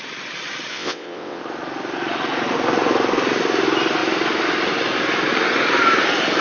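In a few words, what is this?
engine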